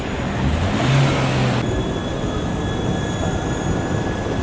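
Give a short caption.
Tram running on its rails.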